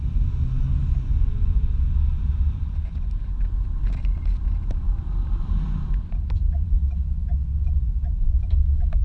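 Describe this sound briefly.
Steady low road rumble of a car, heard from inside it while driving.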